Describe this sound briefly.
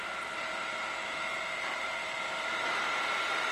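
Edinburgh tram, a CAF Urbos 3, pulling in to a platform, its electric drive giving a steady whine over rolling noise.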